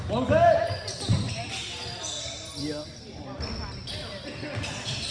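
Basketball bouncing repeatedly on a hardwood gym floor during play, echoing in the large hall, with a loud shout from a player about half a second in.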